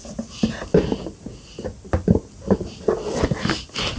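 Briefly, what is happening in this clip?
Handling noise.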